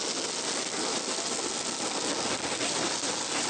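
Chrysanthemum-bread batter sizzling and crackling steadily in a hot griddle mold.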